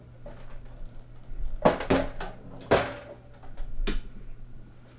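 A few sharp metallic knocks and clinks as steel parts and hardware are handled against a steel tool cart during assembly, most of them between about two and four seconds in.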